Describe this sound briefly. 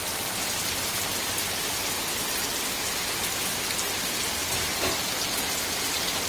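Heavy rain falling steadily on leaves and ground: an even hiss, with scattered close drops ticking now and then.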